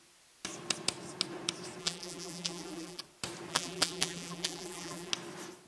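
Chalk writing on a blackboard: faint scratching broken by many sharp taps as the chalk strikes the board. It comes in two stretches, with a short pause about three seconds in.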